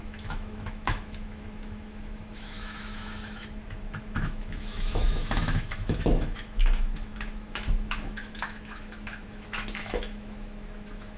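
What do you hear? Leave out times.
Screwdriver and hands working on a vintage clamp meter's plastic case and meter movement: scattered clicks, taps and knocks with a few short scrapes as screws are turned and parts are lifted out. A faint steady hum runs underneath.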